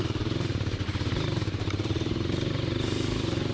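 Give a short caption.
Single-cylinder trail motorcycle engine running steadily.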